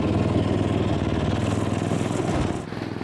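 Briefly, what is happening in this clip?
Briggs & Stratton 5 hp single-cylinder four-stroke engine on a go-kart running under load and revving up and down as the kart is driven, its pitch rising and falling with the throttle, with a few abrupt changes in sound. The engine bogs at times, which the drivers put down to a worn-out, 20- to 30-year-old carburetor.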